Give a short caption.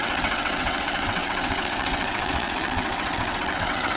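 Swaraj 735 FE tractor's three-cylinder diesel engine idling steadily.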